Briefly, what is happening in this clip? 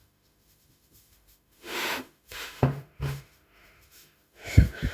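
Graphite pencil scratching faintly across paper in quick sketching strokes.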